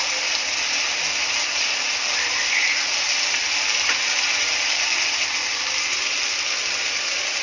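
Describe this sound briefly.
Chicken masala sizzling in a non-stick frying pan while a wooden spatula stirs it, a steady frying hiss with scraping, over a faint steady hum.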